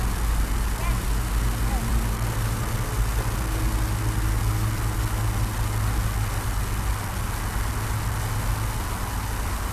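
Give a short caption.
Open-air ambience at a cricket ground: a steady low rumble with faint, indistinct voices in the distance.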